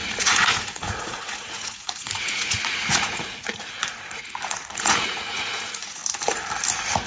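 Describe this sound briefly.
Clear plastic shrink wrap being picked at and peeled off a cardboard trading card box.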